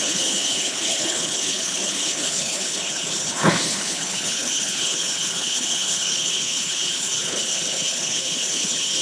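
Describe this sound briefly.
Pere Marquette 1225, a 2-8-4 Berkshire steam locomotive, standing with steam hissing steadily.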